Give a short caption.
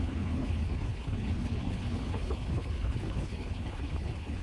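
A 2002 Ford Mustang GT's 4.6-litre V8 running as the car is driven, heard from inside the cabin with road noise and scattered small knocks and rattles.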